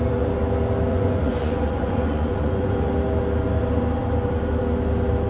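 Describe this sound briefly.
Reading & Northern freight train: a steady diesel drone and rumble.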